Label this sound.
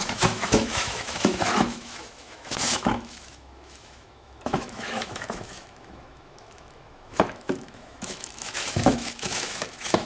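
plastic packaging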